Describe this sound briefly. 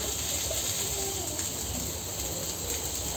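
Hot oil sizzling steadily and faintly in a kadai with a green chilli frying in it.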